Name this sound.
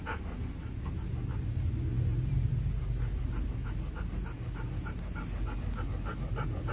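dog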